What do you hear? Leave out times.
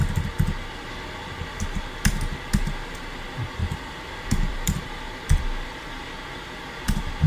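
Typing on a computer keyboard as a licence code is keyed in: irregular keystrokes in short runs, with a few brief pauses.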